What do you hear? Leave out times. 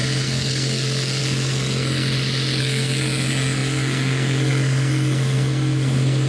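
Case IH 1660 combine running at steady governed speed while harvesting soybeans: a constant, loud diesel engine drone mixed with the hum of the threshing machinery.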